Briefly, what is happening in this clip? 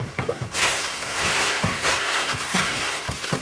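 Rustling and a few light knocks of a large printed board being handled and set down.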